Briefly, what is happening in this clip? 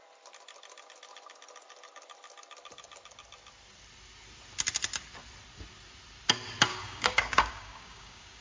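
Torque wrench and ratchet tightening cylinder-head bolts on an OM 460 diesel engine, done in stages to a set torque and angle. Loud sharp clicks come in small groups.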